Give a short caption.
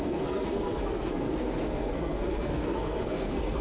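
Class 66 diesel locomotive heard from its cab at speed: its two-stroke V12 diesel engine running steadily under power together with wheel-on-rail noise.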